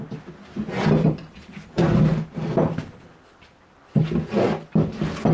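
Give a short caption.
Steel hand tools and a threaded C-frame bushing press being picked up, shifted and set down on a wooden workbench while the press is set up on a lower control arm bushing: irregular metal clanks and knocks on wood.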